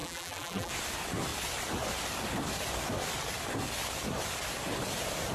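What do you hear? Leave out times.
Steady hiss of a pressure-washer jet spraying a road sign.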